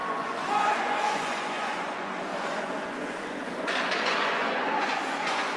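Ice hockey being played in an indoor rink: skates scraping the ice and sticks working the puck over a steady hall hum, with a player's shout near the start. About three and a half seconds in comes a louder scrape and clatter.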